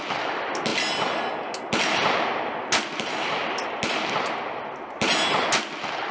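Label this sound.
pistol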